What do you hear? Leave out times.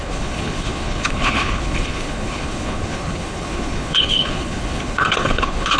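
Scattered light metallic clinks and taps, several ringing briefly, from fishing tackle and the landing net handled in a plastic kayak.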